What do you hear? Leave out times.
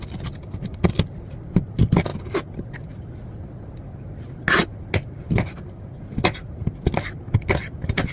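Knife cutting pineapple on a plastic cutting board: clusters of sharp knocks as the blade meets the board.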